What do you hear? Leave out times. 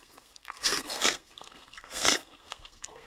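Kheer (milky rice pudding) being slurped and chewed straight off plates by mouth, without hands.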